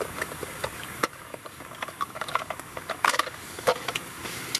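Irregular clicks, rattles and knocks of a folding saw being handled out of its hard clear plastic case and opened, over the crackling of a wood campfire. The sound cuts off abruptly just before the end.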